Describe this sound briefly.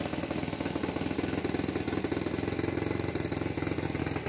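Saito FG-11 single-cylinder four-stroke gasoline model airplane engine running steadily on its first break-in run, turning the propeller.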